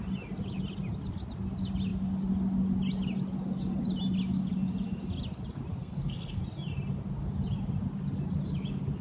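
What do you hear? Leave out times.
Small birds chirping, with many short high chirps and trills throughout, over water lapping gently at a pond shore.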